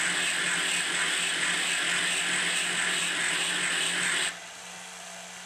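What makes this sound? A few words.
rotary tool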